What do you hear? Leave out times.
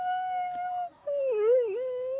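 A boy wailing: two long, drawn-out, high-pitched cries.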